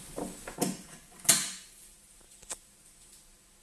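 Brief low speech fragments in the first second or two, then quiet room tone with a couple of faint clicks.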